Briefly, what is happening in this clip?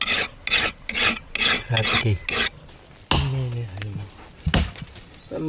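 Pit saw cutting timber by hand.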